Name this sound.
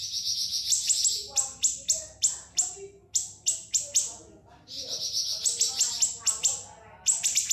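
songbird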